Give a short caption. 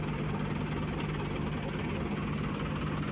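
Diesel engines of an asphalt paver and the dump truck feeding it, running steadily with a low, even hum.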